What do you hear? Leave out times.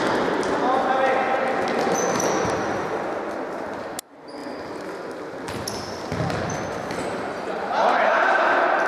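Futsal ball being kicked and bouncing on an indoor court, with sharp knocks and short squeaks, and players' voices calling out, all echoing in a large sports hall.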